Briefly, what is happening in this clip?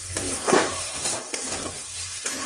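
Fried spiny gourd pieces sizzling in tomato-onion masala in a steel kadhai while a metal spatula stirs and scrapes them around the pan, in repeated strokes with the pan ringing faintly.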